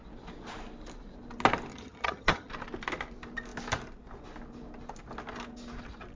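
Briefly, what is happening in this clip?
Hard plastic packaging being handled: irregular clicks, taps and crinkles as small parts are worked free of a clear plastic tray.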